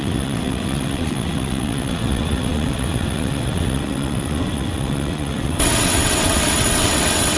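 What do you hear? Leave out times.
Airbus A400M's Europrop TP400 turboprop engines running steadily.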